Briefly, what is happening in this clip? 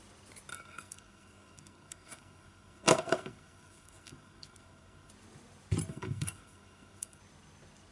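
Plastic spring clamps being clipped onto the edges of a smartphone to hold a freshly glued display module in place while it sets.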